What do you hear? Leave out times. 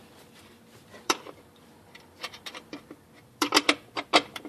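Irregular metallic clicks and taps, with two quick clusters of many clicks, as the adjusting bolt and nut on a Singer 191D-20 industrial sewing machine's knee-lift linkage are worked to raise the presser foot higher. A faint steady hum runs underneath.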